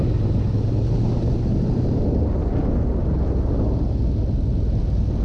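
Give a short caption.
Ducati Monster S2R 1000's air-cooled L-twin engine running under way.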